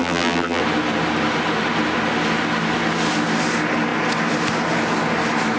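A steady droning rumble: an even rushing noise with several held low tones that do not change, and a few faint brief rustles over it.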